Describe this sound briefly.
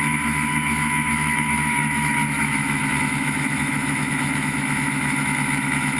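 Tricopter's motors and propellers buzzing steadily in flight, picked up by the GoPro on board.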